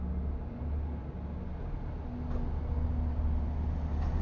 railway station Zizkov - vehicle moving containers around
23 June 2011, 12:35